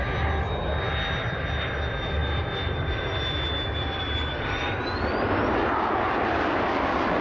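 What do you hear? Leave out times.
Danish F-16 Fighting Falcon's Pratt & Whitney F100 turbofan in afterburner during a display pass.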